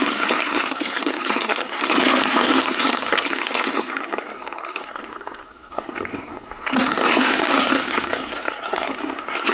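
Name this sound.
fishing net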